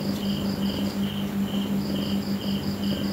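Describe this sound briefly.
Crickets chirping in steady rhythm: two trains of short, evenly spaced chirps, one higher-pitched than the other, over a steady low hum.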